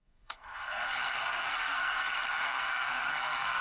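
A sharp click, then a small electric motor spinning up and running with a steady whir.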